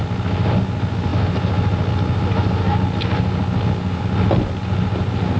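A steady low rumble.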